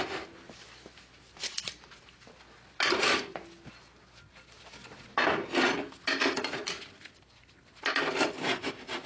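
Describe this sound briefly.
Metal parts and a steel plate knocked and clattering as they are set down and handled on a steel welding table, in short separate bursts.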